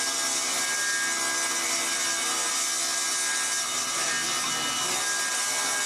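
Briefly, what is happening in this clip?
Table saw running.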